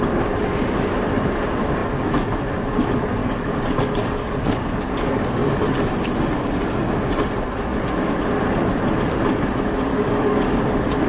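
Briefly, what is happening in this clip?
Bicycle rolling steadily along a concrete path: a constant tyre and drivetrain rumble with a faint steady hum and frequent small clicks and rattles.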